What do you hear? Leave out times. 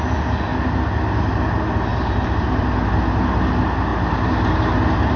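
Diesel freight locomotives led by CN 3048, a GE ET44AC, approaching at low speed: a steady low engine drone that grows slowly louder as the train draws near.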